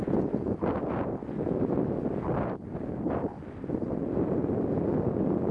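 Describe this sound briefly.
Wind rushing and buffeting over an action camera's microphone while skiing downhill, mixed with the hiss of skis running on groomed snow.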